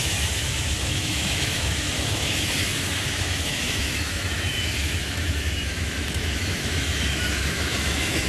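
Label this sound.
freight train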